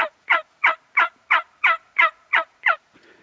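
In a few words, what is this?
turkey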